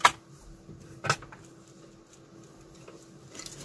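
Sharp clicks and taps of small hard tools being handled on a soldering bench: two distinct clicks about a second apart near the start, then a few faint ticks near the end, over a faint steady hum.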